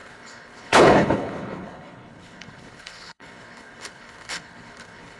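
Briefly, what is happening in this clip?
A sealed bottle bursting under pressure from an MRE ration heater reacting inside it.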